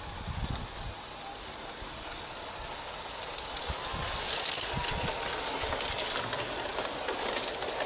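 G-scale LGB model train running on garden track: a steady motor hum with wheels clicking over the rail joints, getting louder from about three and a half seconds in as the train comes close and passes.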